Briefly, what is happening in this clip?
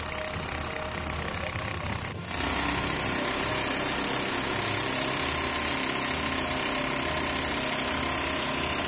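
Electric demolition hammer chiselling into reinforced concrete, a loud steady rapid hammering.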